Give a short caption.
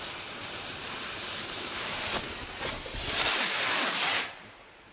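Nico Starburst Symphony assortment rockets: a steady hiss of burning fuses.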